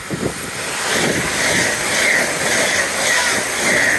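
LNER Azuma express train passing through the station at speed close to the platform: a rushing noise of air and wheels on rails that swells about half a second in and stays loud as the carriages sweep by.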